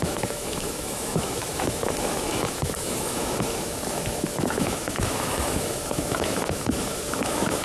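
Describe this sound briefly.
Hailstones hitting rock and dry grass.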